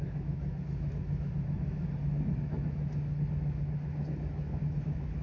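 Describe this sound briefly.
A moving vehicle running with a steady low hum and rumble, with a few faint clicks or rattles now and then.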